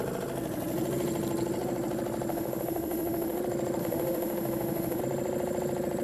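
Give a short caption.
Suzuki 2.5 hp outboard motor running steadily under way with a fast, even firing beat.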